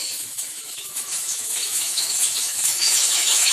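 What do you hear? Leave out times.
Loitta (Bombay duck) fish frying in hot oil in an aluminium kadai.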